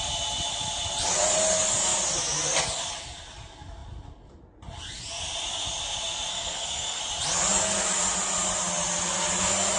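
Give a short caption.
Garuda 1080P camera drone's electric motors and propellers whirring.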